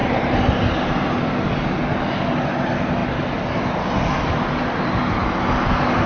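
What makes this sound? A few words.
jet engine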